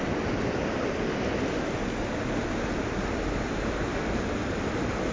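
Fast-flowing mountain river rushing steadily over rapids.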